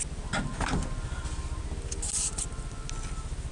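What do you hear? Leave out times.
Zanussi FL522-CN front-loading washing machine.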